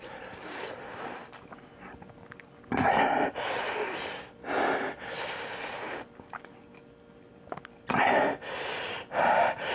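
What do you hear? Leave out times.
A man breathing hard in repeated noisy, hissing gasps and exhalations, some starting abruptly, through an open mouth and clenched teeth: his reaction to the burning heat of the extremely hot chili chip he has just eaten.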